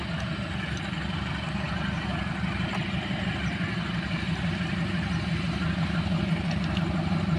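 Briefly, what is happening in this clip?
Diesel-electric locomotive engine running steadily, growing louder as the locomotive hauling the passenger train approaches.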